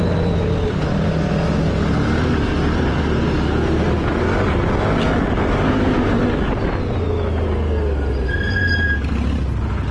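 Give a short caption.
Enduro dirt-bike engine pulling away.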